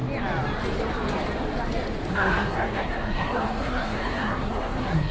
興國公有市場, Zhongli Dist. - in the market
Walking in the market
23 June, 11:09